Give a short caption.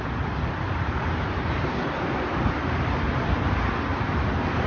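Jet engines of an Oman Air Boeing 737 on final approach with gear down, a steady rumble growing louder as it comes closer.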